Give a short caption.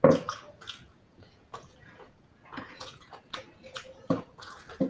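Close-miked eating of chicken biryani by hand: wet chewing and lip smacks, with fingers mixing rice on the plate, making a steady run of short clicks and smacks, a few of them louder.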